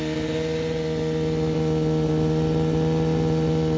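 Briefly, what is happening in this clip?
2017 Suzuki GSX-R1000's inline-four engine breathing through a de-catted, de-valved 60 mm link pipe and race end can.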